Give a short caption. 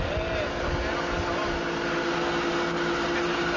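Motorboat engine running at speed over wind and water rush.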